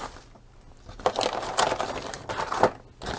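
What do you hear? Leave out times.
Clear plastic bag around a plastic blister tray of parts being cut open and handled as the tray is pulled out.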